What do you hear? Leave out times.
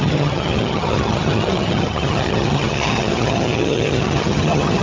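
Road traffic noise.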